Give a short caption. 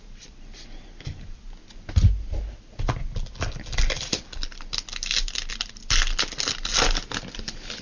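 Foil trading-card pack being torn open.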